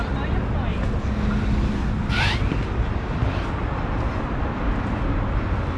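Outdoor city ambience from a high open terrace: a steady low rumble of wind on the microphone and distant traffic below, with indistinct voices of people nearby. A brief high-pitched rising sound stands out about two seconds in.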